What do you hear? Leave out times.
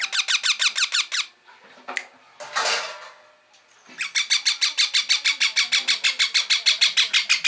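Baby parakeets calling: a few single squawks.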